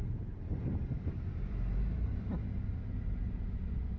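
A car driving, heard from inside its cabin: a steady low rumble of engine and road noise.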